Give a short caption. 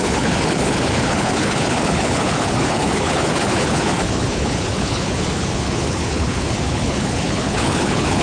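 Steady rushing of running water from a mountain stream, a noise with no tones in it that shifts abruptly in level and tone several times.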